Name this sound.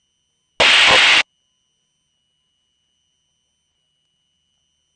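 radio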